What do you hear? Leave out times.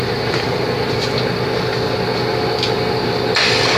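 Mercedes-Benz O 530 Citaro city bus heard from inside the passenger cabin: the engine runs steadily under scattered clicks and rattles.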